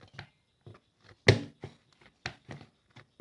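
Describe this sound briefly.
Hand kneading whole-wheat flour dough in a plastic bowl: irregular soft squishes, slaps and taps of dough and fingers against the bowl.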